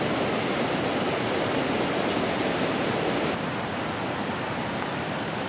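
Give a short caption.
Rushing water of a rocky mountain river running over rapids.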